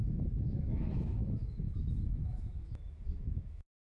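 Wind buffeting the microphone: a loud, irregular low rumble that cuts off abruptly near the end.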